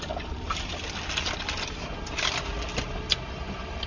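Paper food wrapper and a small jelly packet being handled, rustling with a few sharp crackles, over a low steady rumble inside a car.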